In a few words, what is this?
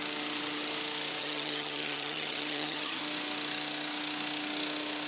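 power tool engine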